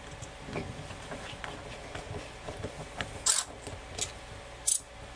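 Small screw being driven with a precision screwdriver into a 3D-printed plastic servo mount: faint scraping and ticking as it turns, with a few short, sharp scratchy sounds in the second half.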